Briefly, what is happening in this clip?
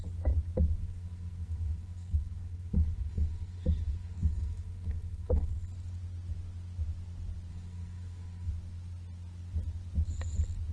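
Muffled low rumble with frequent irregular knocks and taps: water lapping and movement on a paddleboard while an angler fights a fish on rod and reel.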